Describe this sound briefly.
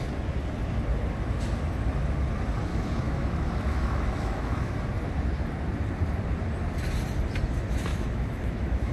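Busy city street ambience.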